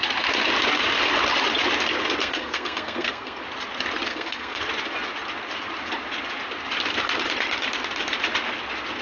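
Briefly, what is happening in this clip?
Young racing pigeons at their loft, cooing and flapping their wings.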